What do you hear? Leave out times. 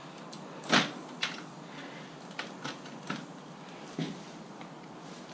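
Bicycles and a wheel being handled: a scatter of short knocks and clicks of metal and parts.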